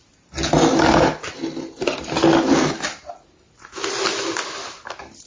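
Clear plastic bag and paper packaging rustling and crinkling as they are handled, in several bursts.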